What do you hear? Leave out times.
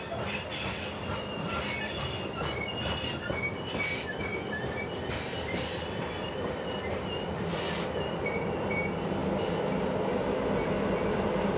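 Loaded coal train's hopper cars rolling past with the brakes applied on a downhill grade.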